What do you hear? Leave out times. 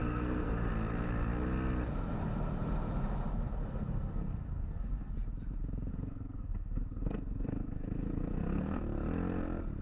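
Motocross bike engines running hard, pitch rising and falling repeatedly as the throttle opens and gears change, over a steady low rumble.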